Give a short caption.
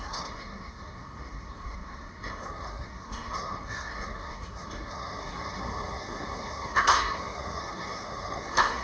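Scuffling, rubbing and squeaks of bodies moving against each other and a gym mat during grappling, over a steady hum.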